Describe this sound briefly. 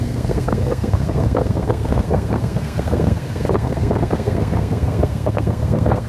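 Wind buffeting the microphone of a phone on a moving motorcycle, over the steady low running of BMW motorcycle engines riding in a group at parade pace.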